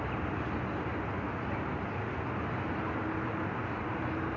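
Steady outdoor noise of vehicles driving through deep floodwater, with a faint steady hum in the middle.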